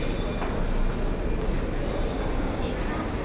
Zhongshan Park Station, Changning District - walking in the Station
walking in the Station, Broadcasting messages in the Station, Binaural recording, Zoom H6+ Soundman OKM II